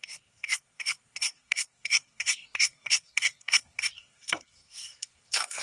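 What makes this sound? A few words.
stirring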